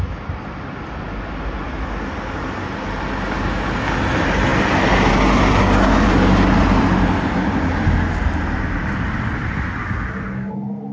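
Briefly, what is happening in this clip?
1987 VW Fox's 1.6 carburetted four-cylinder with automatic gearbox, driving.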